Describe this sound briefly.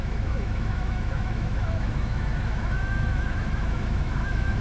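Hyundai Starex van engine idling in Park.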